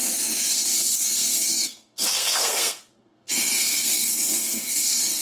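Compressed-air blow gun blasting into a lawn mower's fuel tank through the filler neck, blowing the dirty tank out. It comes in three blasts: one of about two seconds, a short one, then a long one.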